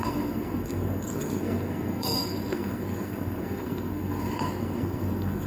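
Metal fork clinking against a plate while spearing watermelon pieces: a few sharp clinks, the loudest a little after one and a half seconds in, over a faint room hum.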